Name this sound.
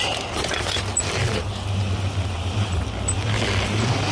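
climbing gear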